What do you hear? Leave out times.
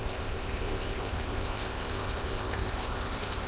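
Whole snapper deep-frying in hot oil: a steady sizzling, bubbling hiss over a low hum.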